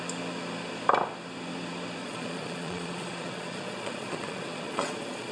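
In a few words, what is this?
gasket scraper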